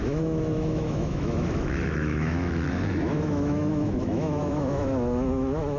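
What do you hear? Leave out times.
A motocross bike's engine, heard from the rider's helmet camera, revving up hard and dropping back over and over as the rider accelerates, shifts and backs off through the corners.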